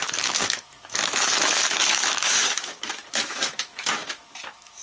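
Metallized anti-static bag crinkling and crackling loudly as a graphics card is slid out of it. The noise breaks off briefly about a second in, comes back loud, then thins into a few separate rustles that die away near the end.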